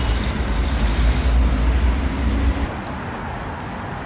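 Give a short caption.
Outdoor street ambience: a steady low rumble and hiss of distant traffic.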